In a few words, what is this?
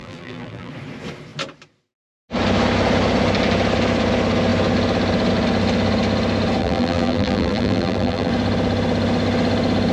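running water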